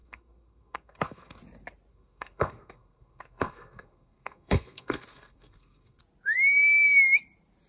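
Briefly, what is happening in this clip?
About six sharp, separate knocks of a hatchet striking and splitting kindling on a chopping block.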